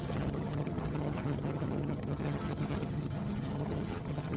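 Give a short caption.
Hubsan quadcopter's motors and propellers buzzing steadily in flight, with wind buffeting the microphone.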